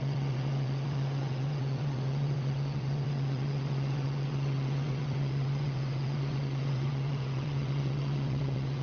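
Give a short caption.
Helicopter in flight heard from inside the cabin: a steady, loud drone of rotor and engine with a strong low hum and rushing wind noise.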